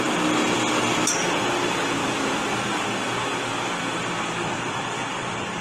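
Metal lathe running steadily while a turning tool cuts down the thread tenon of a stainless steel rifle barrel. There is a brief high squeak about a second in, and a hum in the machine noise drops away at the same moment.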